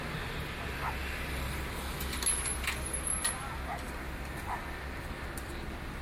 Jiahou Rd., Houli Dist. - On the road
walking on the road, Traffic Sound, Then enter the restaurant
Binaural recordings
Taichung City, Taiwan